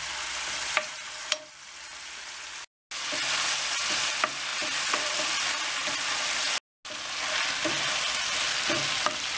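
Diced beef sizzling as it sears in very hot oil in a cast-iron pan, stirred with a wooden spoon that scrapes and taps the pan now and then. The sizzle drops out twice for a moment.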